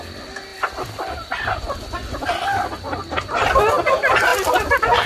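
Chickens clucking, the calls growing louder and busier about halfway through.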